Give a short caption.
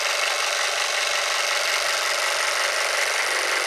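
A steady, even hiss-like noise with faint steady tones in it and no low end.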